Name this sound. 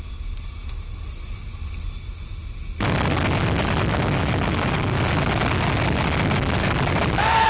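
jet blast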